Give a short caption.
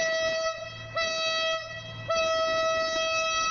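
Train horns sounding again and again over the rumble of a train.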